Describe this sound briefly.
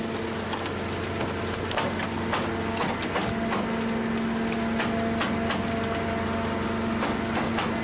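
Steady machinery drone from the harvest boat's engine and crane hydraulics, with frequent irregular knocks and slaps as salmon are dumped from a brail net onto a sorting table and handled.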